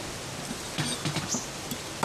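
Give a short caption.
Kitchenware being handled: scattered clinks and knocks of containers and utensils.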